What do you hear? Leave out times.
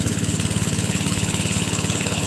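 Small gasoline engine running steadily at an even speed, with a fast regular pulse.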